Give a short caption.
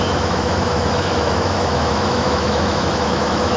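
Steady outdoor ambience: a constant high insect drone over a low rumble and a faint steady hum, with a few faint chirps.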